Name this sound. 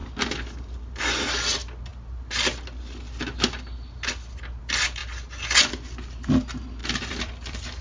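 knife cutting paper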